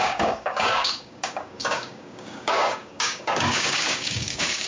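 Plastic bag of grapes crinkling and rustling in irregular bursts, with a few light knocks, as it is handled and set down to be weighed.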